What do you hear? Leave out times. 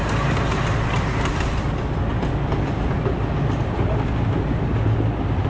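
Miniature steam train running steadily along its track, heard from a riding car: a continuous rumble of wheels on rail with light clicks over the rail joints.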